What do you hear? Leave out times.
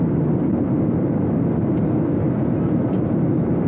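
Steady cabin noise inside a Boeing 737 airliner: a dense, even, low rush of engines and airflow, heard from a passenger seat.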